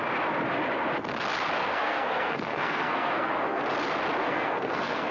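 A continuous, steady rumble of explosions and gunfire from a battle scene: an air strike hitting enemy positions.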